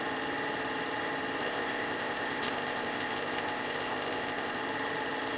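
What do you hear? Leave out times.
Film projector running: a steady mechanical whir and hum from its motor and film transport.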